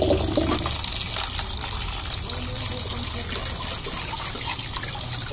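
A thin stream of tap water trickling from the spigot of a plastic water drum into a bowl of boiled noodles as they are rinsed in cold water by hand.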